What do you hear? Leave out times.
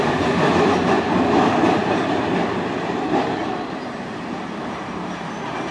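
Tosaden streetcar running along street-embedded rails and drawing away.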